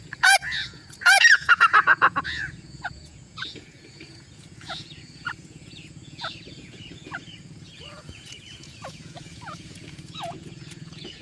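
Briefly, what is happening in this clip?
Grey francolin calling.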